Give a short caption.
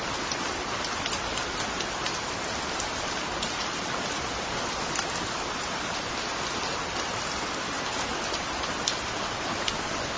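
Steady rain falling on foliage and wet ground, with many sharp single drop taps standing out from the hiss.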